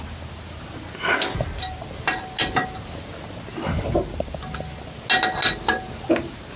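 Scattered light metallic clinks and knocks, some ringing briefly, from a steel bar in the holes of a six-cylinder Baudouin diesel's flywheel as the decompressed engine is barred over by hand into starting position.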